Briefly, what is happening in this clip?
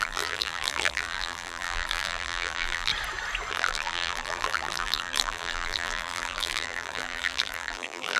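Shallow river water splashing and trickling as a large green anaconda moves through it, with many short ticks and chirps and honking bird calls in the background.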